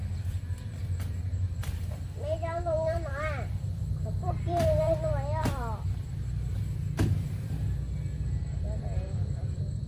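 A high-pitched child's voice calls out twice in wavering drawn-out sounds, about two and a half and four and a half seconds in. A steady low rumble runs underneath, and a few sharp clicks are scattered through.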